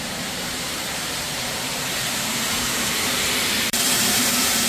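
Live steam hissing steadily from an open steam-line drain on a stationary steam engine being warmed through, slowly growing louder, and louder still after a brief break about four seconds in.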